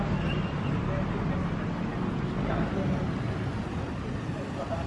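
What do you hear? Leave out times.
Busy street traffic.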